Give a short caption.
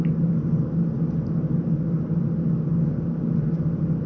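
Steady low room hum.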